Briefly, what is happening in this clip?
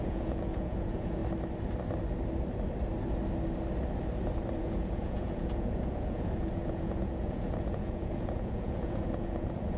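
Steady engine and road noise inside the cab of a moving sleeper-cab truck, with a steady hum running through it.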